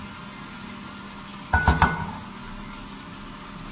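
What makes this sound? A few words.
spatula stirring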